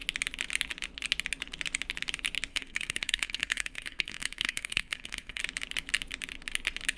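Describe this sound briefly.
Fast, continuous typing on a Bubble75 prototype mechanical keyboard fitted with Pinoko switches and an EVA foam dampener: a steady stream of crisp key clacks.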